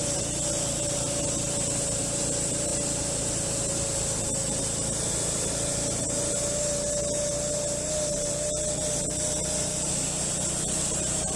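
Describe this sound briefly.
Small engine of a children's snowmobile running at a steady speed, heard from on board the sled: a loud, even engine drone with a high whine and noise from the track.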